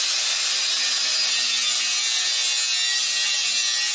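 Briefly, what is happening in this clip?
Makita angle grinder grinding down the steel welds on a shopping cart's basket mounts, a steady loud hiss of the disc on metal.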